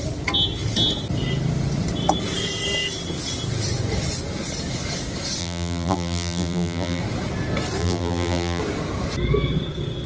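Steel ladle stirring and scraping Manchurian balls in gravy in an iron wok over a high gas flame, with sizzling and a few sharp clinks of the ladle on the wok. The stirring stops near the end.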